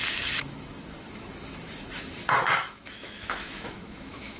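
Frying sizzle that cuts off abruptly about half a second in, then two sharp clinks of dishes about two and a half seconds in, followed by a few softer knocks.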